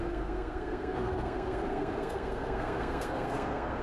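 Metro train standing in a station as its doors open: a steady rumble and hum in the car, with a low whine that fades out about one and a half seconds in and a few faint clicks later on.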